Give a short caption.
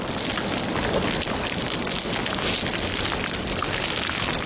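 Slow-moving ropy pahoehoe basalt lava crackling.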